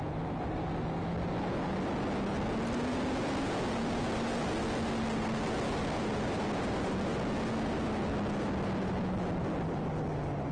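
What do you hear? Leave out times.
Motorcycle engine running under way through a series of bends. Its note falls and rises again several times as the rider slows for corners and accelerates out. Underneath it is a loud, steady rush of wind noise.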